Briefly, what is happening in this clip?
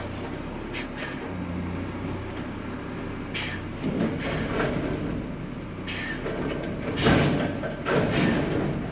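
Garbage truck's engine running from inside the cab while driving, its low drone rising and falling with speed, with a dozen or so loud clanks and rattles from the truck.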